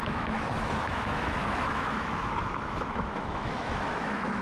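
Steady road traffic noise from cars on the street alongside, a continuous rush that swells slightly in the middle.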